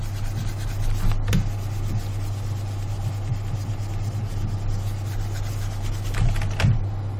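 Soft rubbing and scratching at the desk as sculpting strokes are drawn, over a steady low hum, with a short click a little under one and a half seconds in and another about six and a half seconds in.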